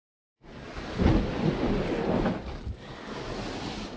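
Large cardboard boxes being handled and shifted, rustling and scraping, starting about half a second in with a heavy thump soon after.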